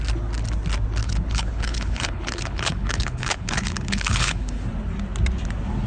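Wind buffeting a phone microphone: a steady low rumble with rapid crackles, thickest between about a half and four and a half seconds in, cutting off suddenly near the end.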